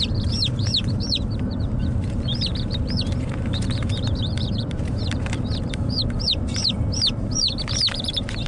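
A bin of young Icelandic chicks peeping, a few high chirps a second, each rising then falling in pitch, over a steady low rumble.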